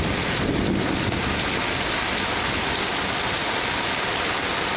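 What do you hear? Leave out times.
Heavy thunderstorm rain pouring steadily.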